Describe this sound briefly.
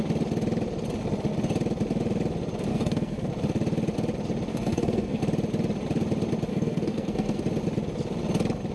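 Racing go-kart engine running steadily, holding a fairly even pitch and level with no clear revving up or down.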